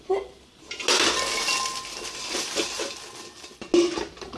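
Metal saucepan knocking against the rim of a bowl as freshly popped popcorn is tipped out of it: a clatter about a second in, a couple of seconds of rattling as the popcorn pours out, then another sharp knock near the end.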